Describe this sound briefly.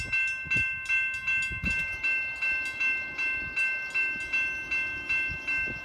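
A double-stack container freight train rumbling and clattering past.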